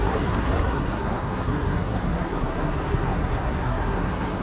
Berlin: Vermessungspunkt Maybachufer / Bürknerstraße - Klangvermessung Kreuzkölln ::: 28.12.2012 ::: 17:04